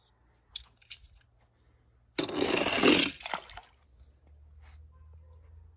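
A toy car splashing in water: one short, loud splash lasting about a second, after a couple of small clicks. A low steady hum follows.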